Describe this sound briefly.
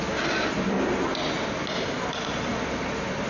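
Chopped okra deep-frying in a large iron kadai of hot oil: a loud, steady sizzle of bubbling oil. A metal skimmer knocks and scrapes against the pan now and then.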